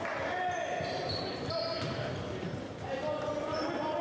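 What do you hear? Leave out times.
Basketball game sounds in a large gym: a ball bouncing on the hardwood court, short high-pitched sneaker squeaks, and shouting from players, coaches and spectators, all echoing in the hall.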